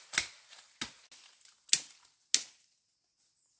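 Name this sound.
chopping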